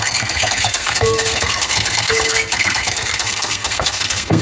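Wire whisk beating a runny egg and coconut-milk batter in a glass bowl: fast, even clicking strokes against the glass. A sharp knock with a short ring about a second in, and a louder knock near the end.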